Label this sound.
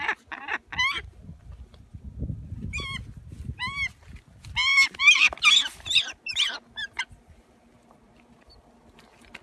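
hawk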